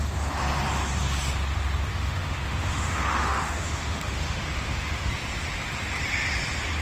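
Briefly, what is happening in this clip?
Roadside outdoor ambience: a steady low rumble with faint, distant traffic swelling and fading a few times.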